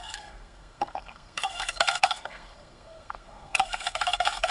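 Wire whisk rattling quickly against a stainless steel bowl while whisking caramelised milk into milk. It comes in two spells of rapid clinking, about one and a half seconds in and again from near four seconds on.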